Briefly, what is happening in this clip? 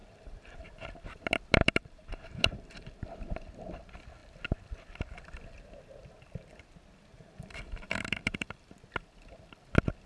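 Underwater sound picked up through a GoPro housing while snorkeling.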